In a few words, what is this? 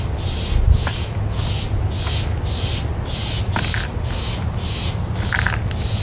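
bird feeding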